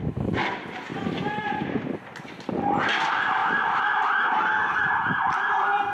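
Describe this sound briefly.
Police vehicle sirens wailing, the pitch slowly sweeping up and down.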